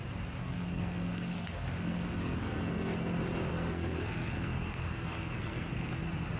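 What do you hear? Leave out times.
Background road traffic.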